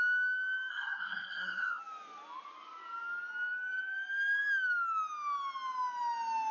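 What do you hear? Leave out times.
Emergency vehicle sirens wailing in slow rising and falling sweeps as an ambulance and a fire rescue truck pass, with two sirens overlapping at times.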